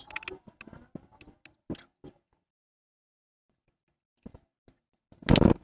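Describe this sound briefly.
Hand work on a motorcycle seat base and its foam: scattered light knocks and clicks.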